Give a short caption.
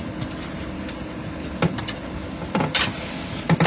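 Irregular clicks and knocks of gloved hands working the screws of an aircraft galley's access panel, over a steady hum.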